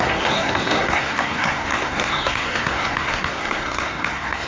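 Audience applauding, with one pair of hands close by clapping about four times a second over the crowd. Two short high cheers rise out of it, near the start and about two seconds in.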